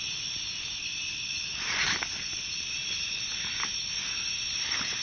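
Steady, high-pitched chorus of night insects, faint but unbroken. A brief rustle about two seconds in and a couple of fainter short rustles near the end.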